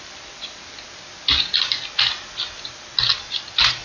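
Computer keyboard typing: a short run of keystrokes about one and a half seconds in, and another near the end.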